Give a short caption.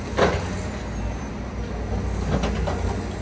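Diesel engine of a Cat hydraulic excavator running steadily under load, with a few sharp knocks of broken concrete as its MDE Scorpion S1600 grab digs into and handles the rubble.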